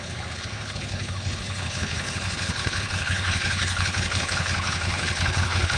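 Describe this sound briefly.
Ducati Monster's L-twin motorcycle engine running at low speed.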